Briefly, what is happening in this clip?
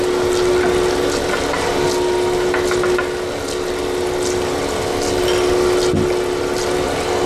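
Automatic gold panning machine running.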